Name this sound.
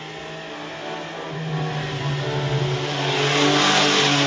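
motorcycle engine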